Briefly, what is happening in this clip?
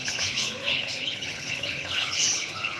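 Small birds chirping with many short, high calls throughout, with occasional light clinks of a tiny metal spoon in a miniature pan.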